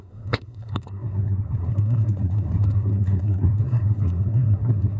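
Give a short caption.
Car cabin noise while driving: a steady low road and engine rumble.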